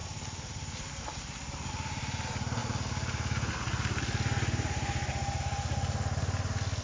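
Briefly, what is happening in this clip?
A motor vehicle passing by.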